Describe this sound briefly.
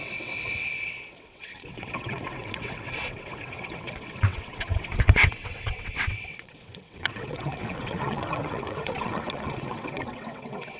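Scuba diver breathing through a regulator underwater.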